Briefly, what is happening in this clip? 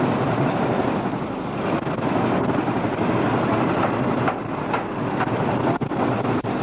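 Engines of a group of motorcycles running steadily as they ride along in a column, mixed with wind on the microphone.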